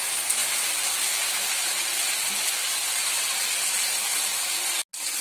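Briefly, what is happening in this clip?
Hot oil sizzling and crackling steadily in a kadai as chili paste fries in it, being cooked until its raw smell goes.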